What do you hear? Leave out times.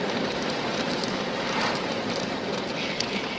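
Steady tyre and wind noise heard inside a car cruising at highway speed.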